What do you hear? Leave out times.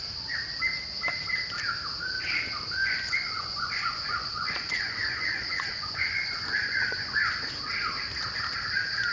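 Birds calling in rapid, repeated short notes over a steady high-pitched whine from the surroundings.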